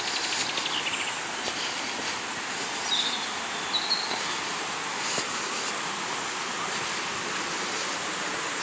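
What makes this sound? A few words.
waterfall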